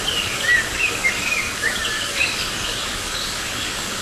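Forest birds calling: a scatter of short chirps and brief whistled notes, several overlapping, over a steady background hiss.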